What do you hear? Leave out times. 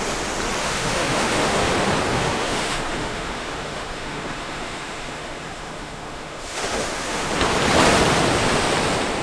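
Sea waves breaking and washing in against a shoreline of boulders.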